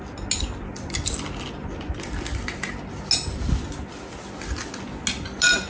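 Metal spoons clinking and tapping against bowls and plates while golgappas are filled, in scattered light taps, with one sharper ringing clink about five and a half seconds in.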